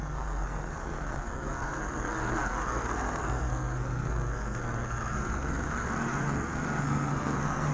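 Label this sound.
tractor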